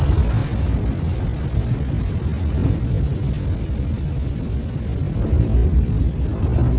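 Low, steady rumble trailing off from the Beirut port ammonium nitrate explosion, with the loudest energy deep in the bass.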